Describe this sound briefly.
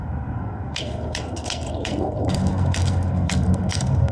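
Sharp snaps at irregular spacing, about eight in all.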